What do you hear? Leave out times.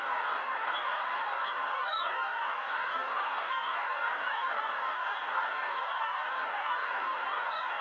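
A Class 15 diesel locomotive's engine sound from a DCC sound decoder, playing through the model's small speaker as the locomotive stands still, steady.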